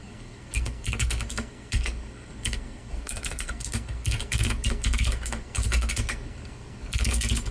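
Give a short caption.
Typing on a computer keyboard: bursts of rapid keystrokes separated by short pauses.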